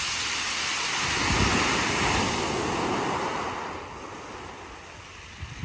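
Waves breaking and washing over a steep shingle beach of small pebbles. One surge swells to its loudest about two seconds in and fades by about four seconds. A few low bumps of wind on the microphone come near the end.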